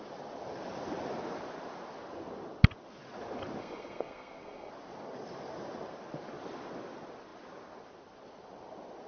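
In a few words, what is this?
waves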